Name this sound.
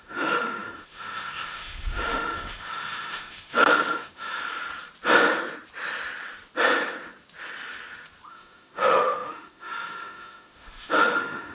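breathing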